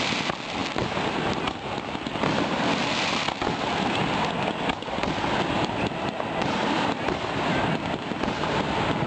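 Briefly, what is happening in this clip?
Fireworks display: a dense, continuous mass of crackling and popping from bursting fireworks, with no pause.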